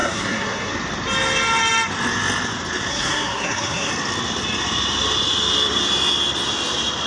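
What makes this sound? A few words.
traffic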